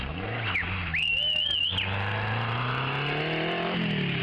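Renault 5 Turbo rally car accelerating hard past through a bend. A high tyre squeal lasts about a second early on, then the engine climbs in pitch and drops sharply at a gear change near the end.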